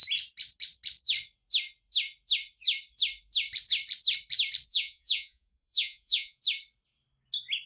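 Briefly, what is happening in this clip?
Olive-backed tailorbird (prenjak lumut) calling.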